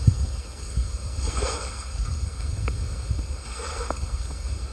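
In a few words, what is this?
water splashing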